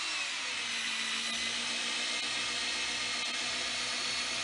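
Electric drill running steadily, spinning a drill-driven water pump that pumps water through a hose. The motor's whine drops in pitch during the first second, then holds steady.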